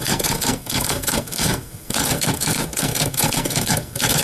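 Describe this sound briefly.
Typewriter keys clacking in a quick, uneven run.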